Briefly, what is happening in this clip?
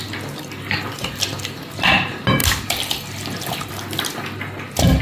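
Hands rubbing and massaging spice-marinated pork ribs against each other in a glass baking dish: a wet squelching.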